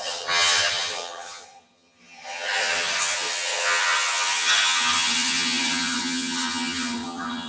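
5-axis CNC router's spindle running and milling a foam block, a steady hissing cutting noise. It drops out almost completely about two seconds in, then returns, and a steady spindle whine comes back in near five seconds.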